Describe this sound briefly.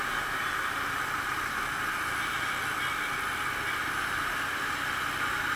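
Harley-Davidson Superlow's air-cooled V-twin engine running steadily while riding, under a constant rush of wind and road noise.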